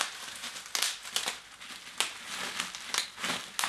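Bubble wrap being popped between the fingers: a string of sharp single pops at irregular intervals, roughly one or two a second, with light crinkling of the plastic in between.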